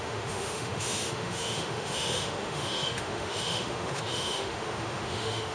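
Steady rush of running hot-spring water, with a faint hiss that pulses every half second or so, and one brief squeak near the end.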